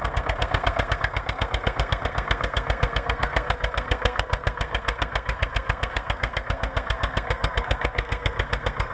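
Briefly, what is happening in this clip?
Eicher 242 tractor's single-cylinder diesel engine running steadily under load with an even, rapid exhaust beat as it pulls a 16-disc harrow through the soil.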